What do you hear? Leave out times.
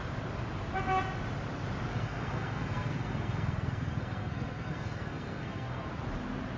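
City street traffic of motor scooters and cars running past steadily.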